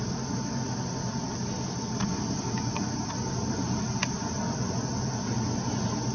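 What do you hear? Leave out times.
Steady low drone of a cruise ship's engines and propellers running as the vessel holds stern-to against the quay.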